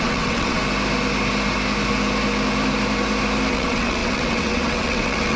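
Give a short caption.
A few light clicks and clatters.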